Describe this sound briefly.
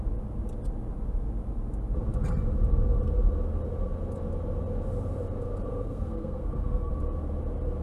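Inside the cabin of a 2011 Opel Astra J 1.6T while driving: steady engine hum and tyre rumble on the road.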